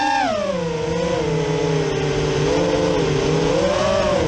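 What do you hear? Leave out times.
Brushless motors of a 5-inch FPV racing quadcopter (LD Power 2305 2750KV motors on DalProp Cyclone 5050 props) whining as they rev. The pitch swoops up and down with every throttle change, over a steady rush of prop wash and air noise on the onboard camera's microphone.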